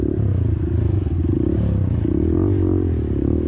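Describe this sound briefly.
Honda CRF150L's single-cylinder four-stroke engine running at low revs, the revs rising and falling over and over as the dirt bike is worked over a rutted, rocky trail.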